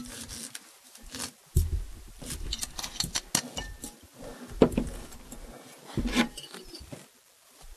Just people having dinner